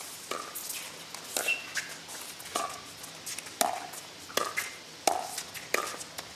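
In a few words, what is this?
pickleball paddle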